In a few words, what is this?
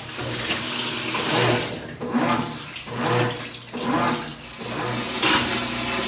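washing machine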